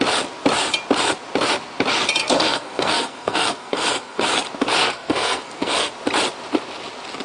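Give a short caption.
An apple being shredded on a handheld mandoline slicer with a shredding blade.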